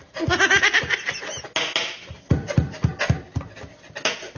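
A woman's brief laugh, then a kitchen knife chopping garlic on a wooden cutting board in a quick run of sharp strokes, about four or five a second, from about halfway through.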